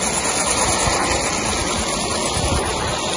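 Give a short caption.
Gauge 1 live-steam model of an LNER A4 locomotive running with a goods train, a steady rush of steam and exhaust that fades slowly as it pulls away, with wind buffeting the microphone.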